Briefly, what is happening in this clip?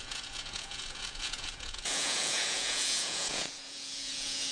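Handheld electric drill boring through a steel bulwark, its motor whine rising and falling in pitch as the bit cuts.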